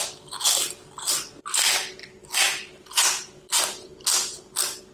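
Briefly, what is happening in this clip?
A person eating forkfuls of instant noodles close to the microphone.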